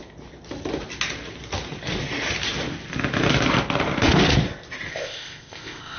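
Cardboard shipping box being pulled open by hand: flaps scraping and crinkling, with a loud crunch of cardboard about three and a half seconds in as a flap is pulled back.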